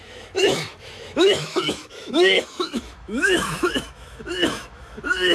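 A young man coughing over and over, about six voiced coughs roughly a second apart.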